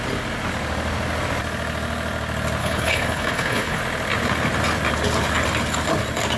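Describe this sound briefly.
Komatsu mini excavator's diesel engine running steadily as the machine tracks and swings its boom.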